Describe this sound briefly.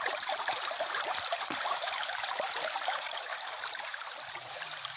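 Muddy rain floodwater flowing fast over stones in a stream bed: a steady rush of water.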